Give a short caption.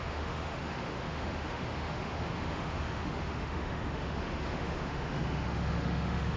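Steady rush of a shallow river flowing over a cobble bed.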